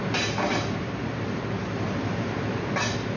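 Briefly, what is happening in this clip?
Steady roar of a commercial gas range's burners and extractor hood, with sharp metal clinks of tongs against a sauté pan.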